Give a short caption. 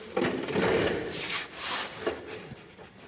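Irregular metallic clanks, knocks and tinks of tools and parts being handled under a semi truck during drive shaft work.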